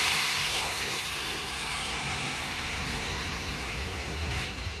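A spinning machine winding down: a hiss with a whine that falls steadily in pitch, fading slowly.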